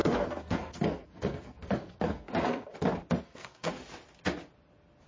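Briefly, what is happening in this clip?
Cardboard shipping boxes being set down and stacked on one another.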